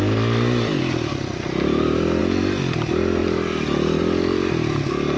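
Honda XR100R dirt bike's small air-cooled four-stroke single-cylinder engine running under load, its revs dipping and rising repeatedly as the throttle is worked.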